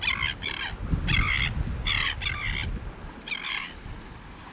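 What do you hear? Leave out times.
A bird calling over and over in short, quick calls, with wind rumbling on the microphone.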